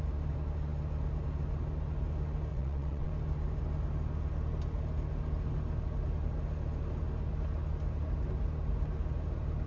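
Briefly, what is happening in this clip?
Trabant 601's air-cooled two-stroke twin-cylinder engine running steadily while the car cruises, heard from inside the cabin.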